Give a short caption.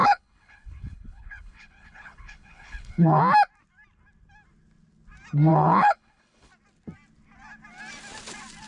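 A flock of small geese yelping and cackling continuously in the air.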